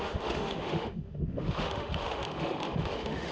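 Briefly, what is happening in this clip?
Wind buffeting an action camera's microphone over open water, with water lapping and sloshing against the boat.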